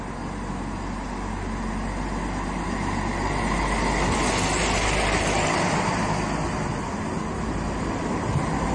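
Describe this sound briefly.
Siemens Desiro class 642 diesel multiple unit pulling away from the platform and passing close by.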